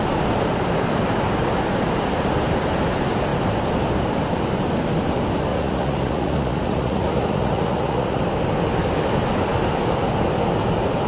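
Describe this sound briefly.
Steady, unbroken roar of rushing water, even in loudness, deep and full with no surges or lulls.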